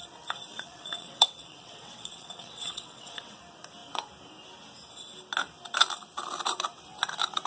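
Grey plastic oil-reservoir cap being handled and screwed onto the oil tank of a Comet APS 41 diaphragm pump: a few scattered light clicks, then from about five seconds in a quick run of plastic clicking and rattling as the cap is turned on.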